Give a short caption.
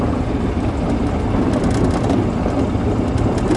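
Yamaha golf cart driving along a gravel lane: a steady running sound with tyre noise and frequent small rattles and clicks.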